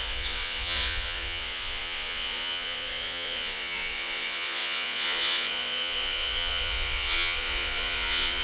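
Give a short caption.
EGO 56-volt 8-inch battery lawn edger running with its blade cutting into turf and soil: a steady electric motor whine with scraping from the blade. The pitch sags briefly several times as the blade takes load.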